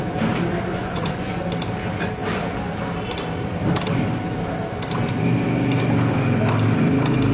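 Scattered light clicks and taps from handling a smartphone and small repair tools on a workbench, over a steady low hum.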